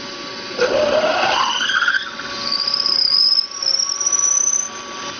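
A milling machine's spindle runs a 7.7 mm drill bit into a metal block, cutting the undersize hole for a 5/16 in reamer. About half a second in, the bit squeals as it cuts, rising in pitch for several seconds before easing off near the end, over the steady hum of the machine.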